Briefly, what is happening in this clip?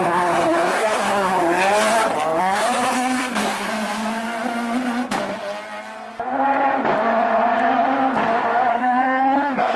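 Renault Clio Maxi rally car's four-cylinder engine driven hard at high revs, the pitch climbing and dropping again and again through gear changes and lifts.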